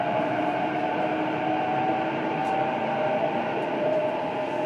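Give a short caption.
Interior running sound of a JR East E233 series electric train, recorded inside a motor car: steady wheel-and-rail rumble with a whine of several tones from the traction motor drive that slowly rises in pitch.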